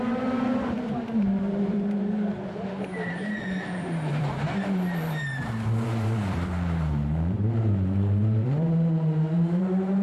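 Rally car engine running at high revs on a tarmac stage, with a brief tyre squeal in the middle. The revs drop a few seconds later as the car slows for a tight corner, then rise again near the end as it accelerates away.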